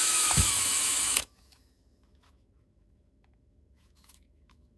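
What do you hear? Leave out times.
Cordless drill with a small twist bit drilling pilot holes through a white plastic enclosure lid.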